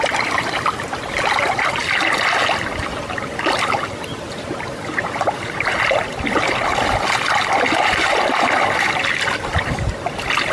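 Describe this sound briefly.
Muddy water sloshing and splashing as a man wades and gropes for fish with his hands in a shallow ditch.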